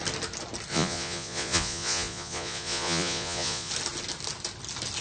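Small plastic bags of resin diamond-painting drills rustling and clicking as they are shuffled on a tabletop, with a sharper knock under two seconds in.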